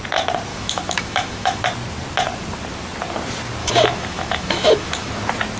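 Two small plastic lids clicking and knocking together as a budgie taps one against the other. The taps are light and irregular, with a lull around the middle before another cluster near the end.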